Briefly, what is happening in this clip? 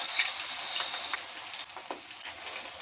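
Besan-battered cabbage rolls frying in hot oil in a frying pan, the batter crackling and popping as it meets the oil.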